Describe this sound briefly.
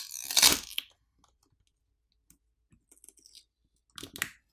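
Smartphone battery adhesive crackling as the battery is pulled and pried up by hand: scattered small clicks and crinkles.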